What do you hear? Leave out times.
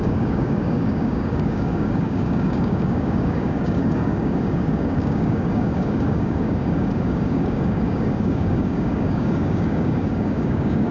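Steady, loud cabin noise inside an Airbus airliner on final approach: an even rumble of the jet engines and airflow over the wing, unchanging throughout.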